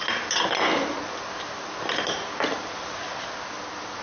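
Light clinks and taps of thin fluted metal tartlet moulds being handled and set down on a board, a few short knocks in the first second and a couple more about two seconds in.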